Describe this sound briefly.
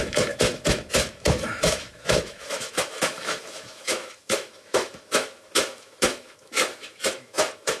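Digestive biscuits being crushed in a plastic bowl.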